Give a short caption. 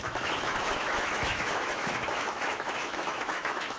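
A roomful of people applauding a speaker.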